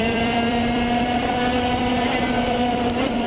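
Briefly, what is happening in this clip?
Racing kart engine running at high revs under throttle.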